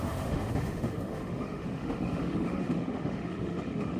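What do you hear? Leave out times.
Steam tank engine W24, an LSWR O2 class, passing close with a train of vintage carriages. The sound builds as the engine nears and the wheels clatter over the rail joints, loudest as the coaches go by.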